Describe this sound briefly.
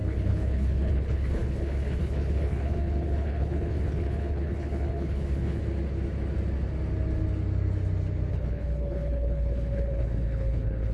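Volvo B7RLE bus's rear-mounted diesel engine and driveline heard from inside the passenger cabin as the bus drives.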